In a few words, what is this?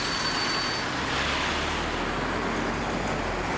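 road traffic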